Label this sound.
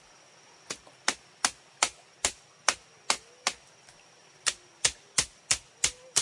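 knocking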